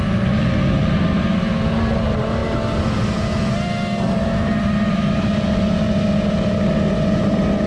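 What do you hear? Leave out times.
FPV racing quadcopter's Cobra 2205 2500kv motors and propellers whining steadily, heard close from the onboard GoPro.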